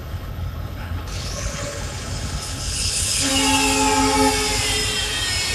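WDP-4 diesel-electric locomotive sounding its horn once, a chord of steady tones lasting about a second and a half, a little past the middle, over the steady low rumble of its engine as it departs. A high whine sliding down in pitch runs through the second half.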